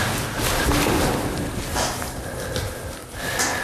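Breathing and movement noise of a person stepping into a small, echoing rock-cut chamber, with a single sharp knock about a second in.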